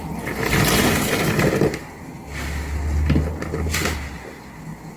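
Large foam car-washing sponge squeezed and kneaded by hand in soapy water: a wet, foamy squelch that is loudest in the first two seconds, with softer squishing after.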